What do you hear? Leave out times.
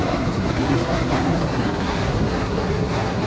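Steady, loud wind rush over the microphone at highway speed, with road and engine noise from the ride mixed in underneath.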